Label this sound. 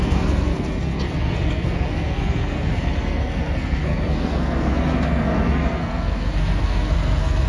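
vehicle engine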